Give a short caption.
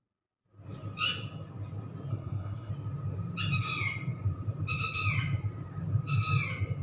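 Bird calls.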